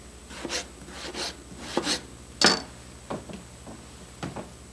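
Knife slicing a tomato on a wooden cutting board: about eight short cuts and knocks of the blade on the board at irregular intervals, the loudest near the middle.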